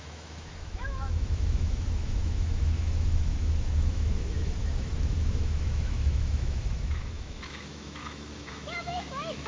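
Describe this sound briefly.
Low, uneven rumble of wind buffeting the camera microphone across an open field.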